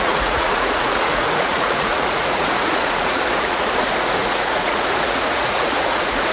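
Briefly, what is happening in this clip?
River water rushing over a shallow riffle of the West Gallatin River: a steady, even wash of moving water.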